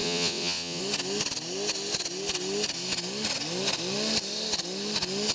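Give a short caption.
Snowmobile engine revving hard while climbing a steep snow chute, its pitch rising and falling with repeated throttle changes under a steady hiss.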